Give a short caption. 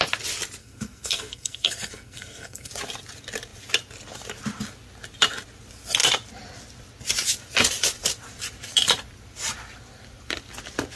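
Paper banknotes rustling and flicking as they are handled and set into a clear acrylic cash holder.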